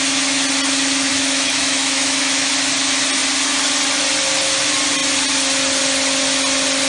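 Electric motor drive of a 1971 Boldrini Ribo 18 flanging machine running steadily: a constant hum with one clear mid-pitched tone over an even hiss.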